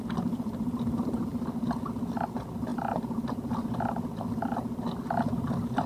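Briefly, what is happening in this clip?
Steady low hum of a small boat's electric trolling motor, with irregular small ticks and slaps of water at the hull.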